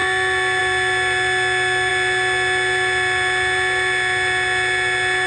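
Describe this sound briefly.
ParkZone Icon A5 RC seaplane's electric motor and propeller heard from on board, a loud, steady whine.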